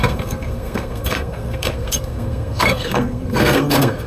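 A series of short metallic clicks and knocks from handling a bent sheet-metal patch panel against the rusty steel cab floor, with the loudest knocks about three and four seconds in.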